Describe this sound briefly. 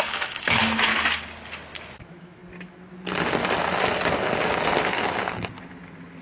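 A car tyre slowly rolling over and crushing one object after another.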